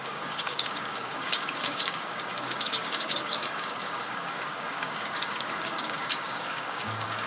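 Scattered light clicks and taps of chopsticks and tableware against dishes during a meal, irregular and short.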